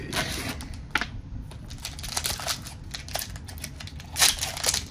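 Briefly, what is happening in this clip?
A booster pack wrapper being torn open and crinkled by hand.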